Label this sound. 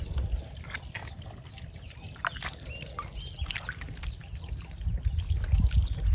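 mud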